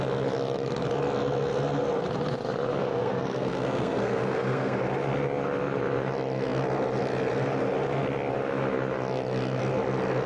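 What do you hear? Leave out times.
Motorcycle engines running steadily as riders circle the vertical wooden wall of a well-of-death drum, a continuous loud drone with small rises and falls in revs.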